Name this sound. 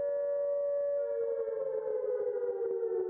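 siren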